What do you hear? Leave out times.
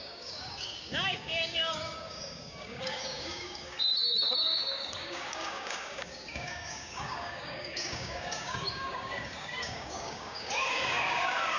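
Basketball game sounds in an echoing gym: a ball bouncing on the hardwood floor among many short knocks, with voices of players and spectators calling out.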